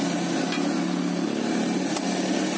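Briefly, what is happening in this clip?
Martabak telur frying in shallow oil on a flat iron griddle: a steady, loud sizzle over a constant low rumble.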